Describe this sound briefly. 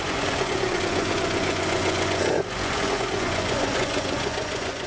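Fiat Ritmo 130 TC Abarth's two-litre Lampredi twin-cam four-cylinder, fed by two twin-choke horizontal carburettors, running with the throttle blipped.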